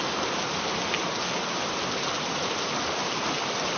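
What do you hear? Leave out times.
Steady hiss of recorded rain with a few faint drop ticks, the masking track of a subliminal audio.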